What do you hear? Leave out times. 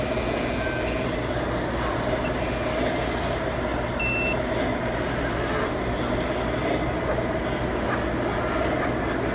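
Hydraulic radio-controlled dump truck tipping its bed, its small pump and motors running with a steady whine, with thin high electric whines that come and go. Crowd chatter and hall noise run underneath.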